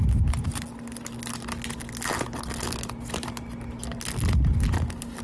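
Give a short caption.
Foil trading-card pack wrapper being torn open and crinkled by hand: irregular crackling and rustling throughout.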